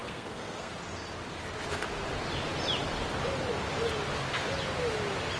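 Steady outdoor background hiss with birds calling: a low, wavering hoot-like call repeating from about three and a half seconds in, and a few short high chirps.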